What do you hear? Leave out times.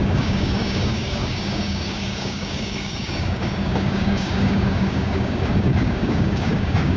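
Coal train's gondola cars rolling past on steel wheels with a steady rumble.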